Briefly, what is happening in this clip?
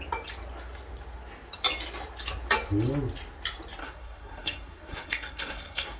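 Chopsticks and a spoon clicking and clinking against bowls and dishes during a meal: scattered light taps.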